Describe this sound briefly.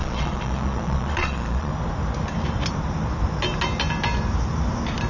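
Light clicks and clinks of metal cooking gear at an outdoor grill, scattered a few at a time with a brief ring after some, over a steady low rumble.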